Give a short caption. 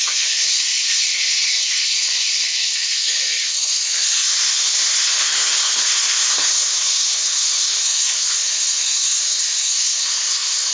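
Fish pieces frying in hot oil in an iron kadai.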